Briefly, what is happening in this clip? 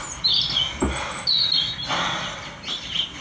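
Birds chirping in short bursts over the rhythm of a 24 kg kettlebell one-arm long cycle.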